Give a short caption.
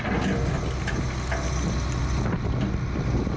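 SHACMAN F2000 dump truck's diesel engine running steadily as its tipper bed is raised and rock and dirt slide out. Stones knock and tumble onto the pile throughout.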